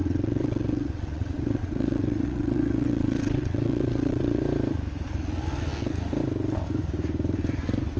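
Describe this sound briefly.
Yamaha TT-R230 dirt bike's single-cylinder four-stroke engine running under load as it is ridden.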